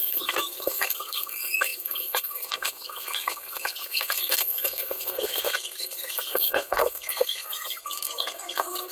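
Steel spokes clicking and ticking against a chrome wheel rim and hub as they are threaded in by hand while lacing a motorcycle wheel: irregular light clicks, with two sharper ones close together about seven seconds in.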